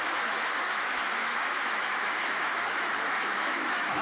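Studio theatre audience applauding: a steady wash of clapping that holds at one level throughout.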